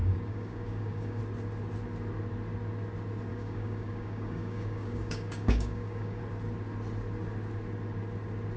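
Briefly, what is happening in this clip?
Steady low machine hum with a few steady overtones, broken by a few light knocks and clicks from handling on the countertop.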